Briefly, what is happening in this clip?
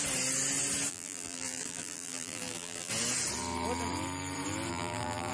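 Stihl brush cutter's two-stroke engine running at high speed with a loud hiss as it cuts grass and weeds.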